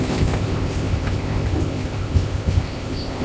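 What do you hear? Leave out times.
Kawasaki R142A subway car running on the rails, heard from inside the car.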